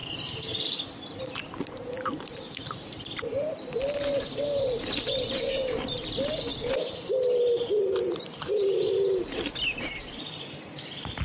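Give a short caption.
Eating sounds: fork clicks on a wooden board and chewing, with birds chirping in the trees and a dove cooing over and over in short low calls.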